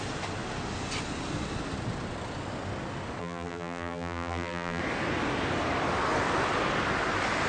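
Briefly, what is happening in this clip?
A vehicle passing on the road.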